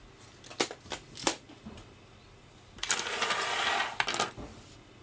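A few sharp clicks and knocks from objects being handled, then a rustle lasting about a second and a half, with more clicks as it ends.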